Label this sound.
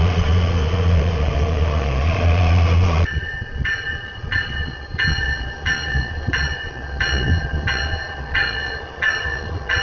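train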